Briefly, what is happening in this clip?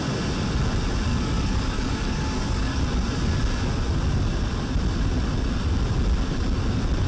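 Gas turbine engines of radio-controlled model jets running in flight: a loud, steady rushing roar.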